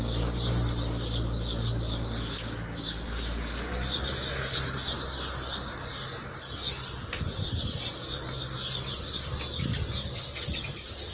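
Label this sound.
bird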